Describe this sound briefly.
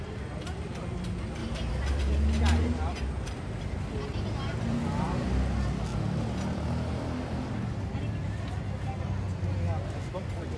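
Crowd chatter at a busy outdoor street food market.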